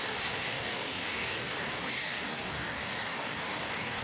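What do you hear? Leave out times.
Coal train cars rolling past close by: a loud, steady rumble and clatter of steel wheels on the rails, with a thin, steady wheel squeal above it.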